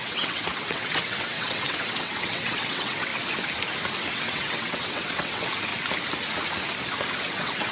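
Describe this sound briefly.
A stream running, a steady rush of water with no break.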